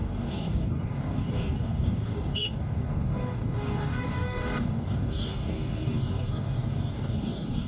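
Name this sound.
motorcycle engine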